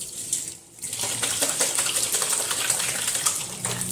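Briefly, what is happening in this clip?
Kitchen sink tap running while hands are washed under it, the splashing changing as the hands move in the stream.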